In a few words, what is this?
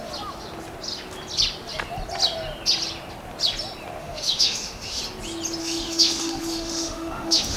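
bird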